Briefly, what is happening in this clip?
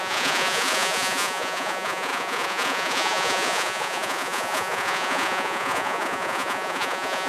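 Black Sea surf.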